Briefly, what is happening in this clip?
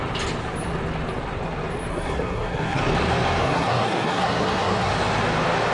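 Leyland Olympian double-decker bus's diesel engine and running noise, heard from inside the saloon with the bus under way.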